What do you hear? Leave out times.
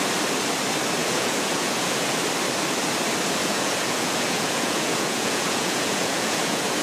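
Steady rushing roar of water overflowing a dam's concrete spillway and cascading down the rock face below, a high-water release from a reservoir swollen by heavy rain.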